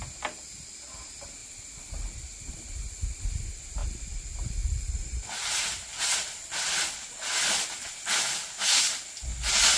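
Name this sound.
hand tool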